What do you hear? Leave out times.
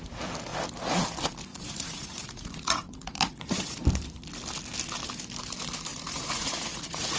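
Cardboard box being opened and a plastic-wrapped baseball-bat steering wheel lock slid out of it: cardboard scraping and plastic wrap crinkling, with scattered light knocks.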